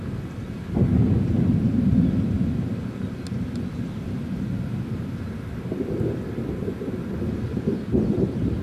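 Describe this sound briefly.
Thunder from a severe supercell rumbling in several long rolls.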